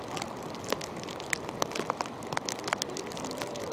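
Rain falling: a steady hiss broken by many irregular sharp ticks of drops striking close by.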